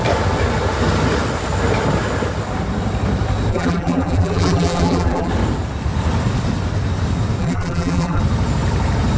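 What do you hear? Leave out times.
Veteran car running along the road, its engine and road noise heard from on board.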